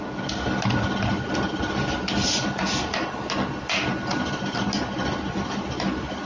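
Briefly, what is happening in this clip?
Irregular clicks and light knocks of a Bosch power drill's plastic housing being handled and turned over on a wooden workbench, with a faint steady hum behind. The drill motor is not running.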